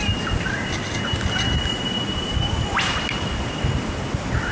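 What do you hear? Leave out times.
Birds calling: short calls that glide up and down in pitch, over a steady high-pitched whine and low wind rumble on the microphone.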